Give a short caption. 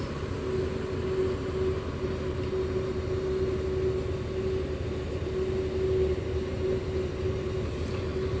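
Mercedes-Benz OH 1626 coach idling while its air system lets air out with its distinctive steady tone over the engine's low rumble.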